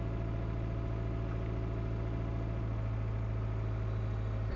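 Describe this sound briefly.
Excavator engine running steadily, its sound changing abruptly several times between cuts.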